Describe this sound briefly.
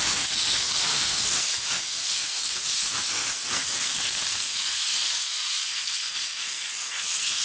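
Air compressor blow gun hissing steadily as compressed air is blasted between the keys of a keyboard to drive out dust and water.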